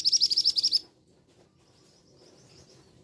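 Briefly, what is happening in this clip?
A caged male scarlet minivet calling.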